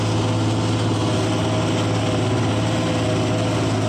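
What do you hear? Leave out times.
John Deere 7930 tractor's six-cylinder diesel engine running steadily under load, pulling a PTO-driven forage harvester that is picking up and chopping windrowed grass.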